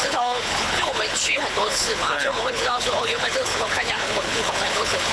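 Speech: a woman talking, over a steady low background rumble.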